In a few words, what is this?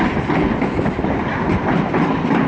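train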